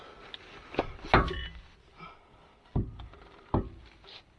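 Four knocks of a wrench on the bolt hardware of a camper's leaf-spring hanger and axle, the second one the loudest.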